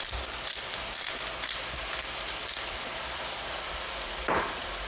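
A hand salt grinder being twisted over a frying pan, six short grinding bursts about two a second, stopping about three seconds in, over the steady sizzle of ground meat frying. About four and a half seconds in there is one sharp tap.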